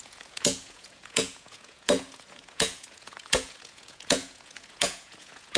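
An axe chopping into a wet log in a steady rhythm of about ten blows, roughly one every three-quarters of a second, each a sharp knock with a short ring.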